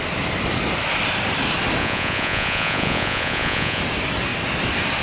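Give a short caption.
Airbus A320-214's CFM56-5B turbofan engines running at taxi power.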